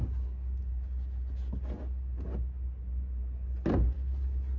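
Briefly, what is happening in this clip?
Cargo-area floor panel of a Toyota RAV4 being handled: a few light knocks as it is moved over the spare tyre.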